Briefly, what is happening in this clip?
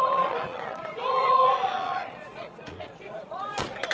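Distant shouting from players and the sidelines on the lacrosse field.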